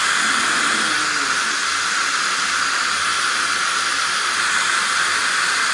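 Steady hiss of a small electric blower running, at an even level, with faint low murmurs beneath it.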